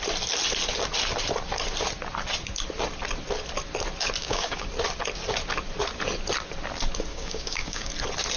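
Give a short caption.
Close-miked eating sounds: crunchy chewing, with dense small clicks of chopsticks stirring and picking at sauce-dressed shredded vegetables in a glass bowl.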